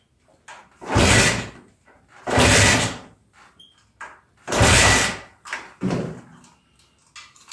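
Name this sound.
motorcycle kickstart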